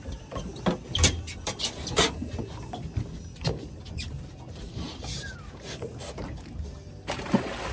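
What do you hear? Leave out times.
Steady low rumble aboard a fishing boat on open water, broken by a few sharp clicks and knocks from rods, reels and gear on deck.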